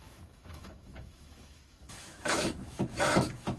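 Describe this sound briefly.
A hand pump worked in steady rhythmic strokes, drawing water out of a yacht's flooded battery well through hose into a plastic jug, with a rasping rub on each stroke.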